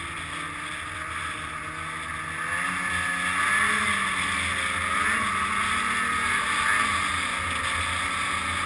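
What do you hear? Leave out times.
Snowmobile engine running at speed, close up on the sled itself, its pitch rising and falling as the throttle changes, with wind rushing over the microphone.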